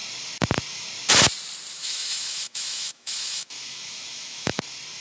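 Steady hiss of recording static, broken by a couple of sharp clicks under a second in and again near the end, a short loud burst of hiss about a second in, and two brief dropouts to silence near the middle.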